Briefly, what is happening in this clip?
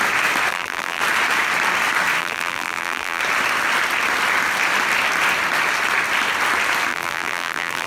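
Concert hall audience applauding steadily.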